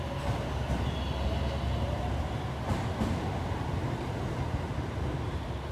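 A 521 series electric train accelerating out of the platform: wheels rumbling on the rails, with a faint rising motor whine early on and two sharp clacks about three seconds in as the rear cars pass.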